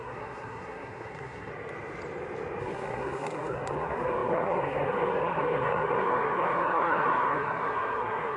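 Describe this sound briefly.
Twin-engine jet airliner landing.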